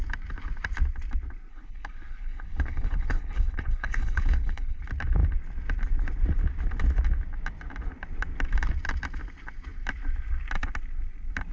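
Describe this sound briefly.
Mountain bike riding fast down a rough dirt forest trail: wind buffeting the camera microphone, tyres rolling over dirt and roots, and the bike rattling with dense, rapid clicks over the bumps.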